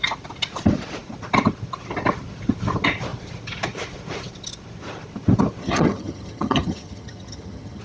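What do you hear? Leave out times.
Scattered small clicks, taps and rustles of hand work on a Honda distributor: the top dead center and crankshaft position sensors being set into the aluminium housing and screwed down with a small screwdriver.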